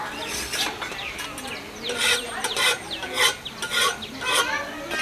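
Flatbread dough being patted between the palms, a run of soft slaps about every half second from about two seconds in.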